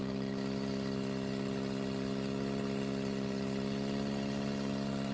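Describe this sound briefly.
Mahindra 575 DI tractors' four-cylinder diesel engines running hard at full throttle, chained together and pulling against each other.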